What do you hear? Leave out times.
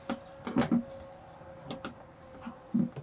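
Irregular clicks, knocks and scrapes of hand plumbing work: brass fittings and a ball valve being screwed onto a plastic water tank, and clear braided vinyl tubing being handled against a sheet-metal floor.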